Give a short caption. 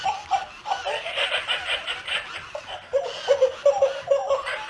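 Plush laughing-dog toy playing its recorded belly laugh.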